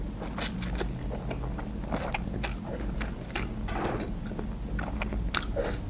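Close mouth sounds of a person eating instant noodles: noodles slurped off a fork and chewed, with scattered short wet clicks and smacks.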